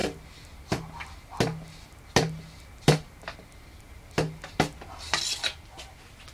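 Hollow knocks and clicks from handling the PVC potato cannon's chamber and fittings while loading it as a breech loader, about eight sharp knocks at irregular intervals, several with a short hollow ring of the pipe, and a brief scraping rustle about five seconds in.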